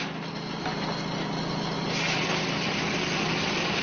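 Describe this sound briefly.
Large circular sawmill head saw cutting through a log on the carriage: a harsh, loud sawing noise that comes in several long stretches with short breaks between, over the steady hum of the saw's drive.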